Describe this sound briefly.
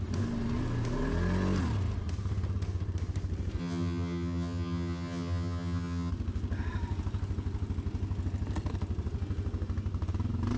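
SHARMAX quad bike's engine running under load off-road, its pitch rising and falling a few times as it is revved and eased off.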